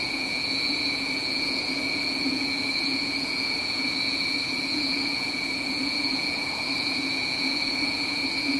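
Steady night chorus of insects, crickets or similar, a continuous high trill in two bands over a low steady drone.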